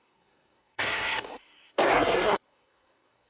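Two bursts of static hiss, each about half a second long, starting and cutting off abruptly about a second in, with a short faint gap and a thin whistle tone between them.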